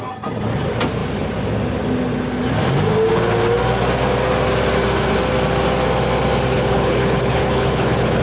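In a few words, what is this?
diesel engine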